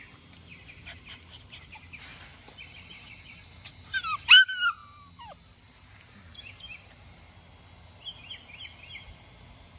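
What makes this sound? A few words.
puppy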